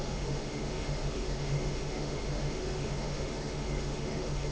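Well-worn Atlas 10-inch metal lathe running steadily, its motor and drive giving a low, even hum.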